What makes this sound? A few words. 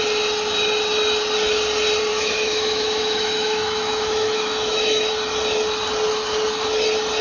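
vacuum cleaner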